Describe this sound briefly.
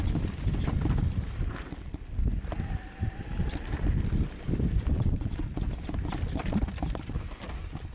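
Mountain bike riding fast down a rough dirt trail: a continuous rattle and clatter of the bike knocking over bumps and roots, with tyres on loose dirt and a heavy low rush of wind on the microphone.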